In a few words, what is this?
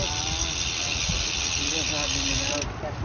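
bicycle freewheel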